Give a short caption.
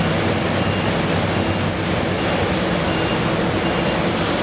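Caterpillar 320D L excavator's diesel engine running steadily as it digs wet clay, under a constant rushing noise.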